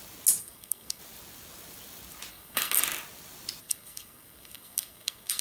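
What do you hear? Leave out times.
Small plastic and metal parts of an alarm-clock movement being handled and pried apart by hand: scattered light clicks and taps.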